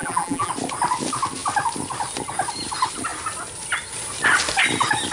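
African wild dogs giving a rapid series of short, high-pitched twittering calls and yelps, the excited calls of a pack mobbing a predator. The calls grow louder and higher about four seconds in.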